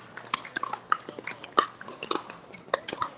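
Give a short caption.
Pickleball court sounds: scattered sharp pops of paddles hitting the plastic ball, with short squeaks of shoes on the hard court in between.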